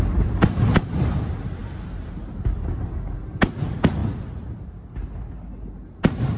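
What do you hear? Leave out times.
Aerial fireworks display.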